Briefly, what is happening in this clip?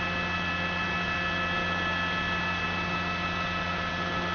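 Eurocopter AS350 B2 helicopter in flight: its Turbomeca Arriel turboshaft and gearbox give a steady whine of several high tones over a low hum.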